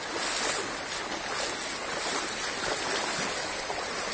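Steady rush of fast-flowing, muddy river floodwater.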